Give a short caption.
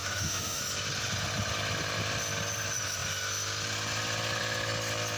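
Backpack-mounted petrol engine of a shaft-driven paddy reaper running at high speed, its cutting head slicing through rice stalks. The engine note dips and recovers again and again as the blade takes the load of the crop.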